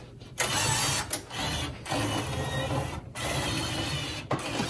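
IGT Double Diamond Deluxe slot machine powering up, its mechanism whirring in several runs of a second or so each, broken by short pauses and a few clicks. A steady tone comes in near the end.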